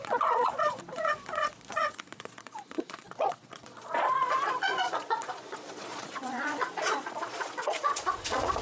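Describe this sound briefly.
A flock of chickens clucking and calling.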